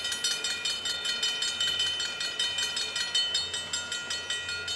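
Railroad grade-crossing bell ringing rapidly, about four strokes a second, as the crossing gates come down. The strokes stop near the end.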